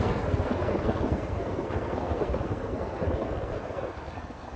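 Diesel engine of a Shacman dump truck running close by, mixed with wind rumbling on the microphone. The sound drops a little near the end.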